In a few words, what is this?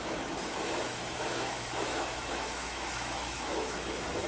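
pressure washer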